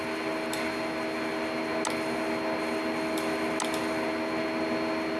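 Four isolated sharp clicks from working a computer, spaced irregularly, over a faint steady electrical hum.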